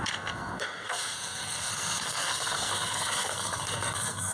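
A few sharp clicks, then a 12-gram CO2 cartridge hissing and crackling out of a homemade PVC launcher tube for about three seconds: a dud that vents its gas instead of launching.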